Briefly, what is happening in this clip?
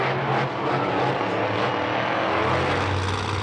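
Monster truck engines running hard and revving as the trucks race around the dirt track, the pitch climbing and falling with the throttle.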